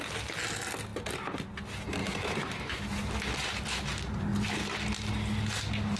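Crinkling and rustling with scattered light clicks as hands work pepper seedlings, potting soil and their containers during repotting; a low steady hum comes in about halfway.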